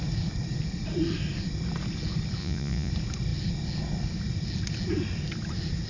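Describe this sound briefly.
A steady low drone like a distant boat engine runs under a constant chirring of insects.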